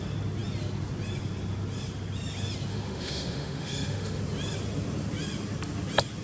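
Short chirping bird calls, repeated about twice a second, over a steady low engine hum, with one sharp click near the end.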